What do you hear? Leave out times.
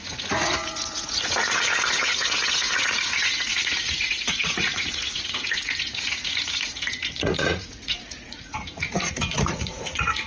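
Food frying in hot vegetable oil in a metal pot: a hissing sizzle, with a metal spoon clinking and scraping against the pot as fried fish pieces are lifted out.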